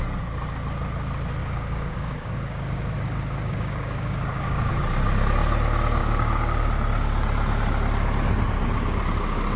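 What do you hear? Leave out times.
Heavy diesel machinery engine running, its speed and level rising and falling several times.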